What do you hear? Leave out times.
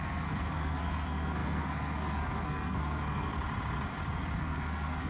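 Backhoe loader's engine running steadily as the machine works its backhoe arm.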